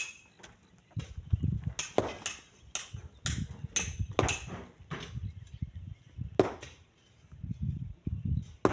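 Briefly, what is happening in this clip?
Metal hand tools striking stone and gravel in a sand pit.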